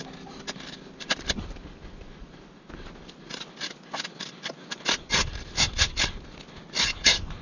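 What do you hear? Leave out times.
Small spade chopping and scraping into damp soil and grit beside a concrete slab, cutting a shallow runoff channel. The strokes come in several quick runs with short pauses between.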